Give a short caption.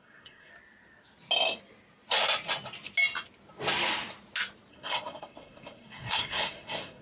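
Brass puja vessels (bowls, plates and tumblers) being handled and set down on a hard floor.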